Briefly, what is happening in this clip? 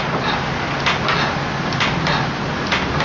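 Manual pottery kick wheel turning.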